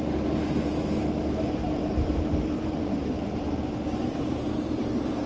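Steady room hum with one constant faint tone, and a brief low bump of the phone being handled about two seconds in.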